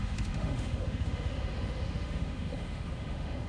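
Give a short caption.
Road traffic.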